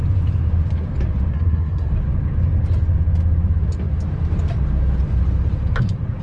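Boat engine running steadily with a low rumble, with scattered light clicks and knocks from handling gear on deck.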